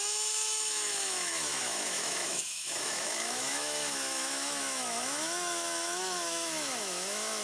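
Pneumatic cut-off tool with an abrasive disc whining as it cuts through the steel inner panel of a BMW E36 hood. The pitch sags and wavers as the wheel bites into the metal, falters briefly about two and a half seconds in, and rises sharply right at the end as the disc comes free.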